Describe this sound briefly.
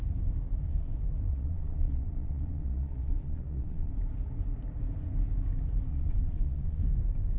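Renault Rafale E-Tech full-hybrid SUV driving, heard from inside the cabin: a steady low road and tyre rumble with a faint steady hum.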